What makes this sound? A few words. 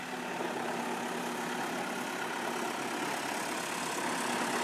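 skid steer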